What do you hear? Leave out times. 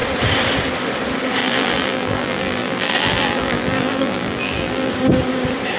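Honeybees of a queenless split colony buzzing in a steady hum on a brood frame lifted out of the hive.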